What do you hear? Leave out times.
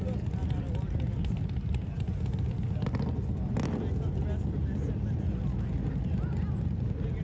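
Group of large touring motorcycles and trikes rolling slowly past at parade pace, their engines making a continuous deep rumble.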